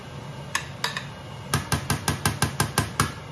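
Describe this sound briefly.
A spatula knocking against a glass mixing bowl to get the last batter out.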